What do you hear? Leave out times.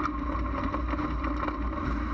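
Dirt-track race car's engine running hard at a steady pitch, heard from inside the car's cockpit during racing laps.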